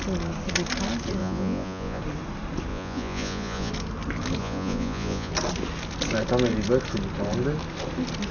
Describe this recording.
People are discussing on the platform, one gives explanations about how he made his christmas gift hidden, as it was so much uggly. The train to Paris arrives and a few time later, leaves the platform.